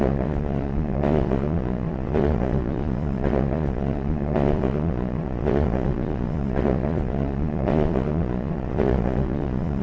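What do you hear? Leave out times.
JR West 225 series electric train running over the jointed rails of a railway bridge: a steady rolling rumble and hum.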